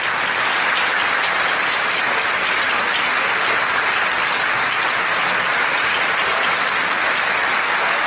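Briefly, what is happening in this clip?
A concert audience applauding steadily after a live piano encore.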